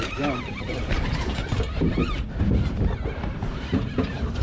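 Wind buffeting the microphone in a steady low rumble, with brief excited voices breaking in over it.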